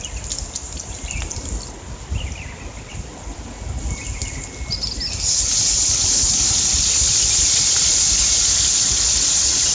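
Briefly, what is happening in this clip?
Sliced onions and green chillies frying in hot oil in a kadai, sizzling with scattered crackles.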